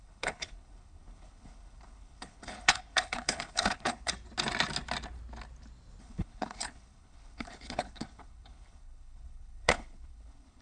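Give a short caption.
Wooden shelf panels being fitted onto an aluminium tripod: irregular clicks and knocks of wood against wood and metal, in clusters.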